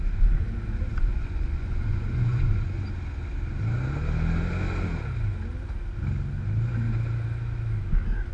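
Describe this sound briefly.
Off-road side-by-side engine revving up and falling back several times at low speed on a rough trail.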